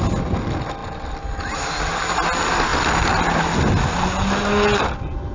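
Onboard sound of an RC model plane running off into dry grass: a rushing scrape as it slides through the grass, a knock about three and a half seconds in as it noses over, a brief low hum, then a sharp loud crack about a second later.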